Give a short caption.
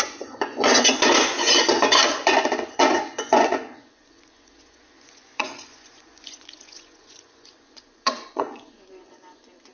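A wooden spoon stirring and scraping beef and vegetables around a frying pan.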